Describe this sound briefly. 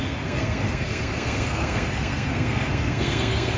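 Busy city road traffic: cars, a bus and motor scooters running past in a steady low rumble.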